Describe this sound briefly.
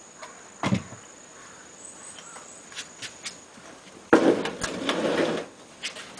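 Irregular knocks, clanks and short scraping noises of hands and tools working on an air conditioner's outdoor unit, coming in clusters with quiet gaps between. A faint steady high tone runs underneath.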